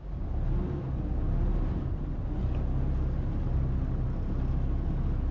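A fishing boat's engine running steadily, a low rumble mixed with the rush of water along the hull. It fades in over the first half second.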